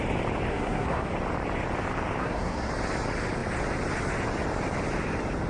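Small sea waves washing onto a sandy beach, a steady hiss of surf.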